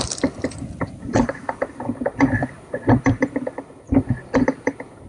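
A run of irregular clicks and soft knocks: handling noise on a hand-held camera's microphone.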